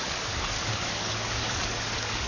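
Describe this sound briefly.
Steady rush of moving water from a shallow stream running across a beach toward the surf.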